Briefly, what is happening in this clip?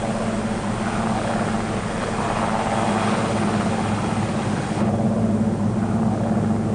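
Helicopter hovering: a steady rotor and engine drone with a constant low hum. The sound changes abruptly a few times.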